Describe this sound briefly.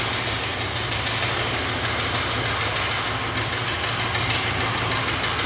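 Speed bag punched very fast with gloved hands, the bag rebounding off its platform in a continuous rapid rattle like a machine gun.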